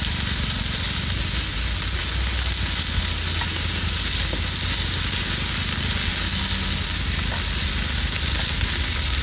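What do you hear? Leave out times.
Meat sizzling in a frying pan on a portable gas stove, a steady hiss throughout, with a few light clicks as it is turned with tongs.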